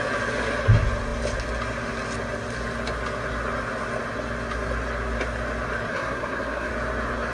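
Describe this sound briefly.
Steady low hum of a film scene's car-interior background noise, played through computer speakers and picked up by a phone.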